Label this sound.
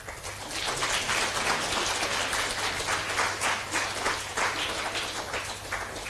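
applause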